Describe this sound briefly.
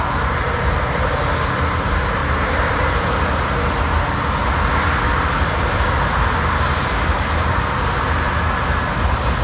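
Claas Trion 650 combine harvester working a cereal crop.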